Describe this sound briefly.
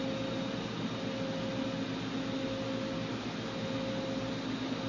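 Doosan Puma 480 XLM CNC lathe powered up and idling with its chuck at rest.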